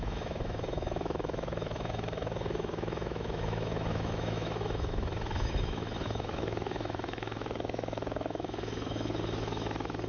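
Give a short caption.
Bell 412 helicopter hovering low, rotor and turbine running steadily, while its belly tank is filled through a suction hose from a water pool.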